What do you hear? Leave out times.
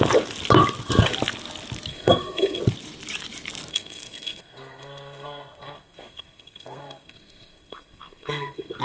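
Raw lamb being rubbed and kneaded by hand with a wet spice paste in an enamel bowl, making dense wet squelching and smacking.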